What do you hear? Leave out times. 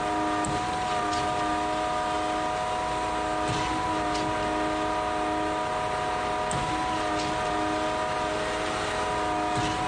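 Concrete boom pump truck running under load: a steady engine drone with a held whine.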